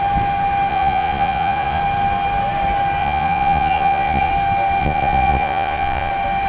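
A single loud, steady horn-like tone held unchanged for about seven seconds, over the low rumble of a moving auto-rickshaw. It starts suddenly and cuts off near the end.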